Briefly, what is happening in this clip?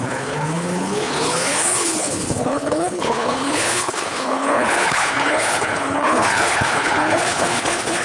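Performance car engine revving up and down repeatedly, with tyres squealing in a burnout.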